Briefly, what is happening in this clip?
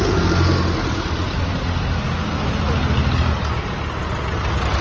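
Diesel tractor engines driving past one after another in a procession, each engine note swelling as it nears and fading as it goes by, with crowd chatter underneath.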